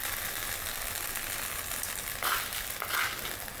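Vegetable masala with ground coconut paste sizzling in a nonstick frying pan, a steady soft hiss, with two short crisp sounds past the middle.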